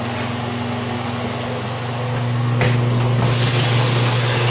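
Steady low hum of air-conditioning or ventilation in a small bathroom. About three seconds in there is a click, then a louder hiss.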